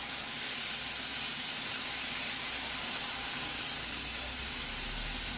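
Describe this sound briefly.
Oxygen-fed bench torch burning with a steady hiss while a glass tube is heated in its flame.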